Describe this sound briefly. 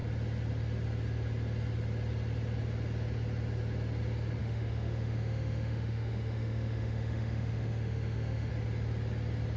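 Cabin noise of a 1958 Cessna 182 Skylane in flight: the six-cylinder Continental O-470 engine and propeller drone steadily at a constant setting, with a low hum and rushing air, heard from inside the cabin.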